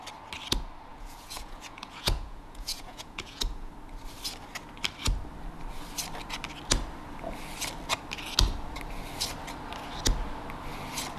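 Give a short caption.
Stiff Digimon Card Game trading cards being flipped one by one through a booster pack, sliding and snapping against each other in irregular sharp clicks.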